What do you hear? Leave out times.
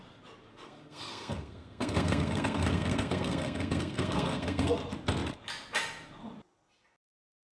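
Thuds and knocks as on a door, mixed with a voice.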